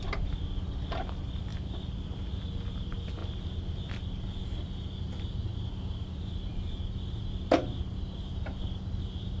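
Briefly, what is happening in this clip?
Steady high chirring of insects, with a low steady hum underneath.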